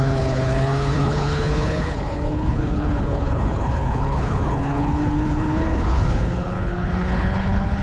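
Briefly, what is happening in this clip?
Rotax Max 125cc two-stroke kart engine at full race pace, its revs climbing in long rising pulls and dropping back, again and again over the laps.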